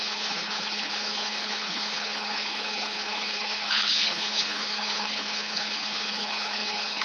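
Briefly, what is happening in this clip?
A steady electrical hum with a few faint clicks scattered through it.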